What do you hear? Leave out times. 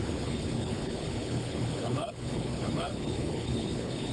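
Loud, steady rush of airflow around a glider's canopy in flight, with a low steady drone underneath.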